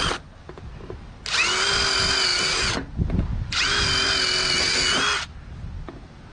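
Power drill boring air holes: a short burst right at the start, then two runs of about a second and a half each, the motor pitch rising to speed at the start of each run and holding steady.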